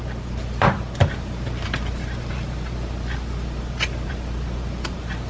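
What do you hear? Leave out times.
Small knife scooping Greek yogurt from a plastic tub and spreading it on a bagel: about six light clicks and taps of the knife.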